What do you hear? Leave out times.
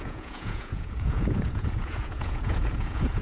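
Mountain bike riding down a rocky trail: tyres running over stones.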